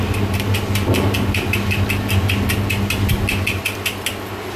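Garlic powder shaker being shaken over raw chicken: a steady run of light ticks, about five a second, that stops shortly before the end.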